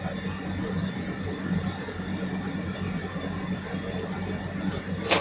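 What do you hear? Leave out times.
Steady low hum and whir of room noise.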